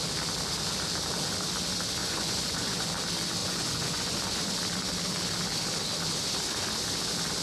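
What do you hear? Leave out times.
Bananas boiling in coconut milk in a stainless steel pan, a steady bubbling and crackling simmer over a faint low hum.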